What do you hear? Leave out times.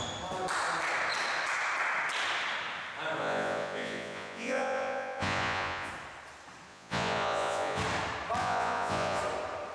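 A basketball game on a wooden gym floor: the ball bouncing and thudding repeatedly, mixed with players' voices calling out across the hall.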